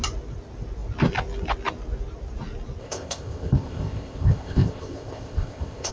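About a dozen faint, irregular clicks of a computer mouse, some with a light thud, as icons are selected on the LAMP Words for Life communication app.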